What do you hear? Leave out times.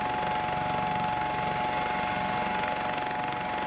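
Airbus AS 365 Dauphin helicopter running on the ground with its rotor turning: a steady rotor and engine noise under a high twin-turboshaft whine.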